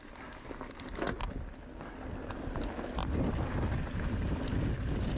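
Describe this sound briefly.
Wind buffeting the camera microphone on a mountain bike descending a dirt trail. Light clicks and rattles come first.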